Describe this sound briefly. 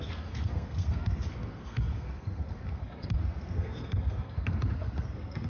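Basketballs bouncing on a hardwood gym floor in a run of repeated thuds, with sneakers squeaking on the court.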